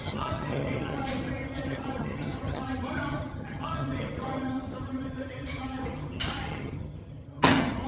Sheep Auction, Kirkby Stephen, Cumbria, UK - Sheep auction at Kirkby Stephen auction mart
This was a recording I made in Cumbria in early 2012 for the exhibition I was making for Rheged's 'Wonder of Wool' exhibition. It features the sounds of a live sheep auction. The loud punctuating sounds are what looked like a huge cow shin bone being used as a gaffle. As you can hear, the proceedings are amplified, and the speed of the auction is impressive. I couldn't follow what was happening at all! Recorded rather craftily with Naiant X-X microphones pinned on the outside of a rucksack which I just dumped on the floor in front of me. Not great quality but gives some sense of the rhythm and pace at one of these events.